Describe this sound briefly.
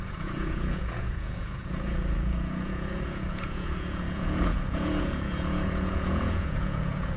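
Dirt bike engine running while the bike is ridden along a rough dirt track, with heavy wind rumble on the camera's microphone.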